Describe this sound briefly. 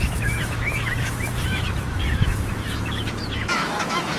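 Wild birds calling: a busy mix of short high chirps and whistles.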